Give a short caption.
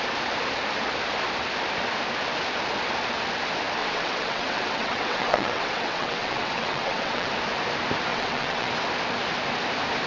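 Steady rush of water flowing over rocks.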